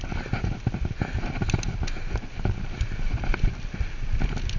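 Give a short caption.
Mountain bike being ridden over a dirt singletrack: tyres on hardpack and the bike rattling over bumps, a dense, steady run of small knocks.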